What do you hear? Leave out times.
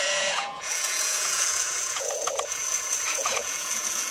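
Electric motors and gearboxes of a toy RC excavator whining as it swings its boom and lifts a bucket of dirt, the pitch shifting as the motors take up load.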